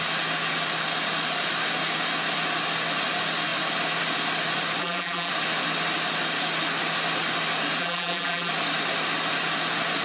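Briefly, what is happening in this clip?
Hot-air rework gun blowing steadily at medium heat over a BGA chip, reflowing its freshly placed solder balls: an even rushing hiss with a steady low hum underneath.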